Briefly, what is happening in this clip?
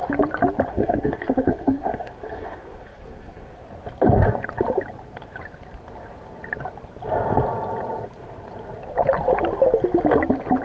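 Muffled underwater gurgling and bubbling heard through a camera's waterproof housing as a swimmer moves along the seabed, with several sharp knocks.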